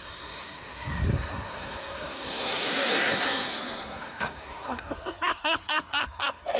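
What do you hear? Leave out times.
Arrma Mojave 4S brushless RC truck running on tarmac.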